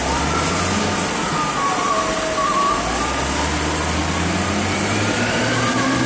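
Wheel loader's diesel engine running and changing speed, with whining tones that rise and fall in pitch, over the steady noise of plant machinery.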